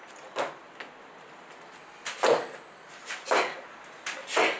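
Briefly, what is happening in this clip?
Liquid paint being flung and splattered onto a canvas laid flat.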